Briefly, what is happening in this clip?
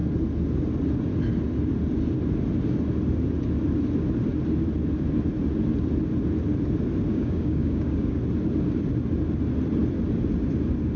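Steady, deep cabin noise of a Boeing 737-800 in flight shortly after takeoff: its CFM56-7B turbofan engines and the airflow over the fuselage, heard from a window seat behind the wing, with no changes in pitch or level.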